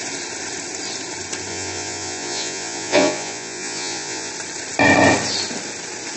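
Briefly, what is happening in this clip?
Spiced masala paste sizzling as it meets hot oil and fried onions in a metal pot.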